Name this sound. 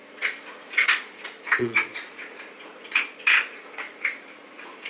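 floor taps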